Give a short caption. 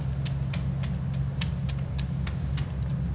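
A steady low drone throughout, with irregular sharp taps of footsteps on a wooden boardwalk.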